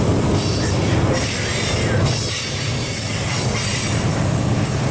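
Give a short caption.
A freight train of loaded tank cars rolling past close by, steel wheels clattering and squealing on the rails.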